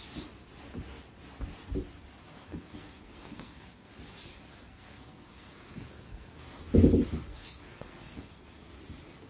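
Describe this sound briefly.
A whiteboard duster wiping a marker board clean: faint, repeated rubbing swishes, with a few dull thumps.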